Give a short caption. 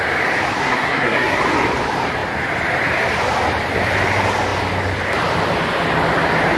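Steady roar of highway traffic going past, a constant rushing noise with a low engine hum underneath.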